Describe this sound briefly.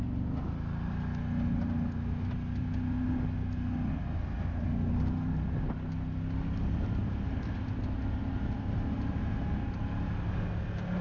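Can-Am side-by-side UTV engine running at low speed on a dirt trail, its pitch shifting up and down with the throttle.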